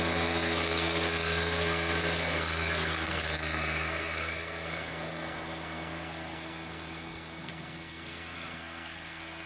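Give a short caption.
John Deere 1025R compact tractor's three-cylinder diesel engine running steadily while plowing snow with a front blade.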